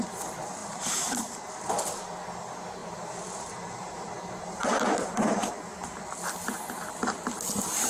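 Handling noises at a table over a steady room hum: soft paper rustles, then a cluster of sharp knocks about four and a half seconds in, followed by lighter ticks and taps near the end.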